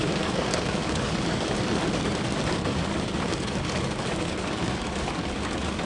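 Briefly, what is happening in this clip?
Heavy rain falling steadily on a parked car's roof and windows, heard from inside the car.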